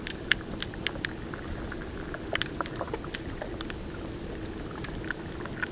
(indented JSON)
{
  "title": "Platanias, Crete, the marina underwater",
  "date": "2019-04-26 20:20:00",
  "description": "hydrophone in the calm waters of the marina",
  "latitude": "35.52",
  "longitude": "23.91",
  "altitude": "2",
  "timezone": "Europe/Athens"
}